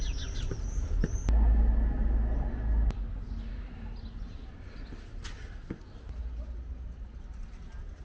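Wind buffeting a handheld camera's microphone in uneven gusts, strongest about one and a half to two and a half seconds in, with a few quick high chirps near the start and scattered light clicks.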